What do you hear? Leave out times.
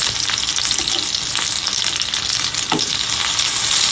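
Masala-stuffed green chillies sizzling steadily in mustard oil in a nonstick frying pan.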